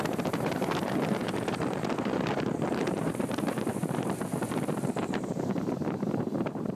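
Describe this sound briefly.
Airboat's engine and air propeller running under way, with wind on the microphone.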